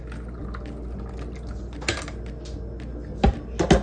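Thick blended butternut squash soup pouring from a Ninja blender's plastic pitcher into a ceramic bowl, with a few light knocks and clicks, the loudest two close together near the end, over a steady low hum.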